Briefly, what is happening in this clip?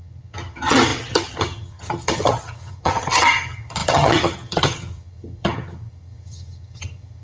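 Hands rummaging in a tin storage case, small hard items clicking and clattering against each other and the tin in quick irregular bursts over a steady low hum.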